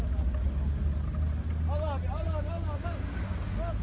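A steady low engine rumble from emergency vehicles idling, with several people talking over it. One or more voices call out loudly about two seconds in.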